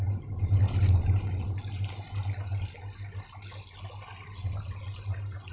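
Steady rush of flowing river water, over a low, uneven rumble that is loudest about half a second in.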